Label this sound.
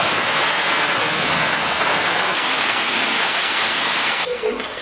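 waterfall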